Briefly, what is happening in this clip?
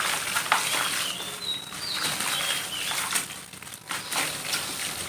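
Hand-crumbling of roasted dirt blocks: dense, irregular crackling as the dry lumps break apart and their crumbs and grains fall into a basin of water. Short high bird chirps come in scattered clusters behind it.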